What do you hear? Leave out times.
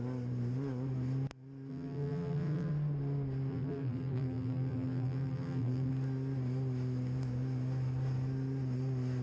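Super FJ single-seater race car engines running.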